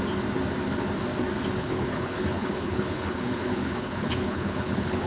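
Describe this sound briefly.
Steady low mechanical hum of a running motor, such as a fan, with a few faint clicks on top.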